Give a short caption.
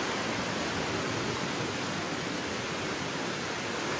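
Ocean surf breaking and washing up a sandy beach: a steady rush of water noise.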